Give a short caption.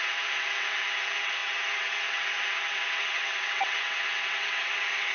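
Steady cockpit noise of a Cessna Citation Encore in flight: an even rush of airflow with the constant whine of its twin turbofan engines, holding a few fixed tones.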